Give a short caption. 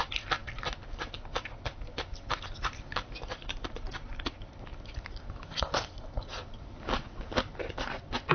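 Close-up chewing of crisp sea grapes: a dense run of small crunching clicks as the beads are bitten.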